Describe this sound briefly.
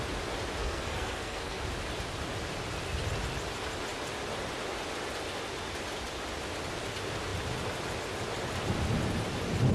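Steady rain.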